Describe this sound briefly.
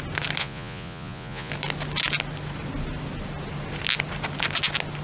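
Cockatiel grinding its beak: four short bouts of rapid, scratchy clicking, the sound a drowsy, content cockatiel makes as it settles to sleep.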